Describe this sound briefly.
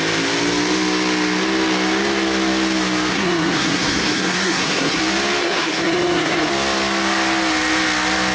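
Mini rod pulling tractor's engine running flat out under load, holding a high, steady pitch.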